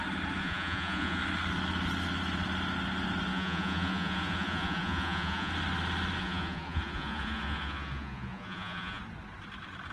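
Compact tractor with a front loader running at a steady low engine speed as it drives slowly past; its engine hum fades away about eight to nine seconds in as it moves off.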